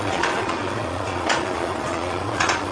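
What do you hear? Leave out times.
Electric almond shell separator running with a steady low hum.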